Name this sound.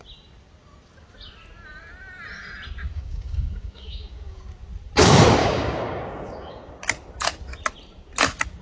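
rifle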